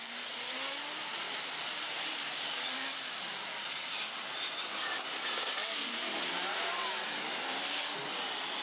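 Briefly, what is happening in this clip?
Road traffic at an intersection: cars driving past, their engines rising and falling in pitch as they accelerate away, with tyre noise on the asphalt.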